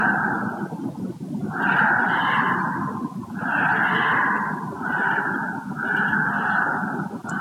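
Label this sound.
breathing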